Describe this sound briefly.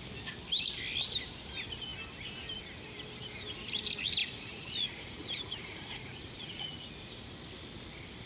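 Steady high-pitched drone of insects such as crickets.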